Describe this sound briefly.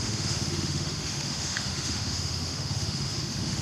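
Steady high-pitched insect drone over a low outdoor rumble, with a few faint short chirps now and then.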